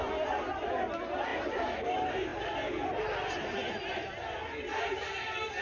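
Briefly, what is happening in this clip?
Crowd of protesters shouting together, many voices overlapping without a break.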